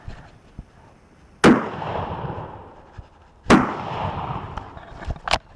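Two shotgun shots about two seconds apart, each trailing off in a long echo, followed by a few smaller clicks near the end.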